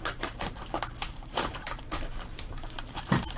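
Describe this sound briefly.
Foil trading-card pack wrapper being torn open and crinkled by hand.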